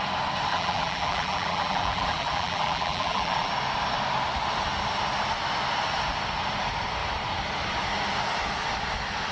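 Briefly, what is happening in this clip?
Jet airliner engines running, a steady even noise that neither rises nor falls.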